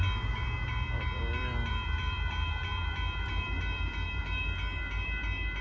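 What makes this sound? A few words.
crossing bell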